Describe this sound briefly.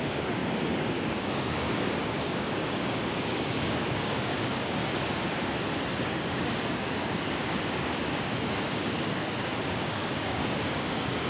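Floodwater of the Chenab River rushing through the open gates of Head Marala barrage: a loud, steady roar of water.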